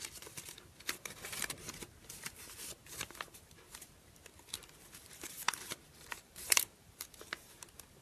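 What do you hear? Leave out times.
Paper rustling and crackling as a square of origami paper is folded and creased by hand, in short, irregular crisp crinkles.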